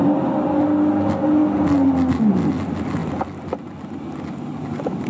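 Jet ski engine running at speed with a steady pitch over rushing water and wind. About two and a half seconds in its pitch falls and the sound drops as the engine slows.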